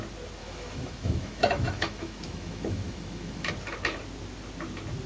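Scattered light plastic clicks and knocks as parts are fitted onto an upright carpet cleaner, bunched about a second in and again about three and a half seconds in.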